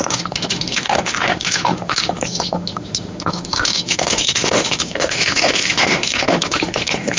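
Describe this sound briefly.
Shiba Inu chewing chicken feet, the bones crunching and crackling between its teeth in rapid, irregular bites.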